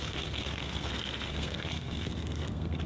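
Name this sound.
pump sack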